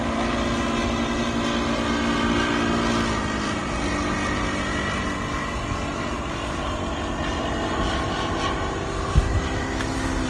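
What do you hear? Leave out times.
Engine drone of several radio-controlled model warplanes flying overhead, steady.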